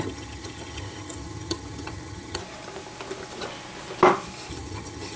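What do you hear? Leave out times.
Small metal parts clicking as a roll pin is fitted into a pistol frame.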